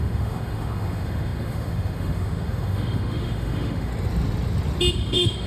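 Busy road traffic: a steady rumble of motorcycle and car engines, with a few faint short horn toots around the middle and three quick horn beeps near the end.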